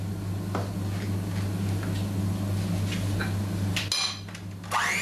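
Electric hand mixer beating cake batter in a plastic bowl, its motor humming steadily while the beaters knock against the bowl. About four seconds in there is a clatter and the motor briefly stops, then it starts again with a rising whine that settles at a high pitch.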